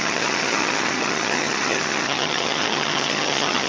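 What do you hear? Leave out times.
Waterfall and whitewater in a narrow gorge rushing steadily.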